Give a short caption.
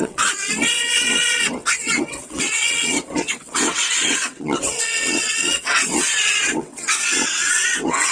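Yorkshire piglets squealing loudly and repeatedly, with short high cries one after another.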